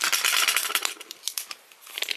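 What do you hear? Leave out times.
Cardboard blind box being torn open and its packaging handled.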